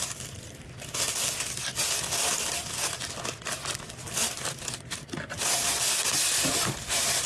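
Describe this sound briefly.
Thin plastic food bags crinkling and rustling in several bursts as takeaway noodles are unpacked, with small clicks and taps between them.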